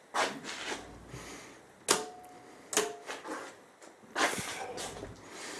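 A handful of sharp clicks and light knocks at irregular spacing, with a short rustle about four and a half seconds in.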